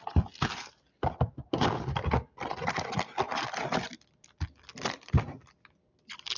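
Cardboard trading-card box being torn open by hand: a run of rustling, cracking and tearing sounds in short spells with brief pauses, the longest pause near the end.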